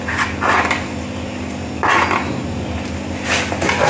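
Hand brushing and tapping on a wooden chopping board, with light taps and one sharper knock about one and a half seconds in, then a couple of soft knocks near the end.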